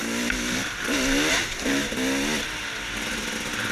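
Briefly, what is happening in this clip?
Dirt bike engine being ridden off-road, revving up and easing off again and again as the rider works the throttle, with a few sharp knocks along the way.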